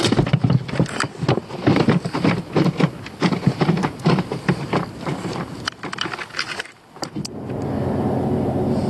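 A quick, irregular run of knocks and clatter as the rod and catch are handled on the boat's deck. Then, about seven and a half seconds in, a bow-mounted electric trolling motor starts and runs with a steady hum.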